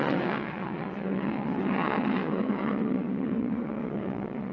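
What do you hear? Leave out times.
Military fighter jet flying past overhead: a loud, continuous jet roar.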